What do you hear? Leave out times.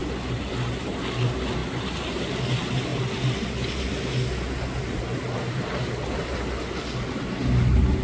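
Outboard motor of a coach boat running steadily, with wind and water noise.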